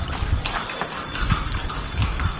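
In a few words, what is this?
footsteps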